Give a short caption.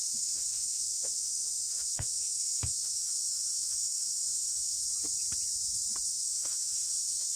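Scattered sharp slaps and pats of hands working wet mud onto a pit wall.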